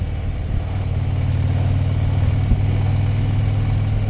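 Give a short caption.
Motorcycle engine running under way, a steady drone whose pitch drops and rises several times as the throttle is eased and opened again, with wind rush over the bike.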